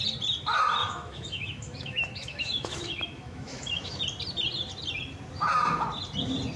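Outdoor garden recording: small birds chirping in rapid short notes throughout, with three louder calls from poultry, one near the start and two in the second half.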